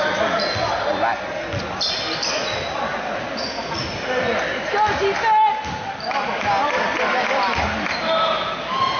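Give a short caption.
Basketball game sound in a gymnasium: a basketball bouncing on the hardwood court amid spectators' and players' voices, echoing in the large hall.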